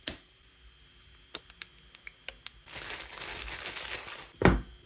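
Clear cellophane wrap being peeled off a cardboard box and crumpled by gloved hands: a few sharp crackles, then about a second and a half of steady crinkling, followed by a single low thump.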